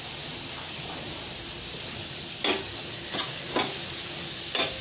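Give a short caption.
Metal spoon stirring and scraping minced beef in a stainless steel skillet: many sharp clicks of spoon on pan over a steady sizzle.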